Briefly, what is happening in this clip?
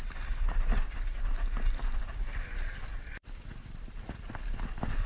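Irregular knocks and thumps over a steady low rumble: handling noise on an action camera's microphone aboard a small fishing boat.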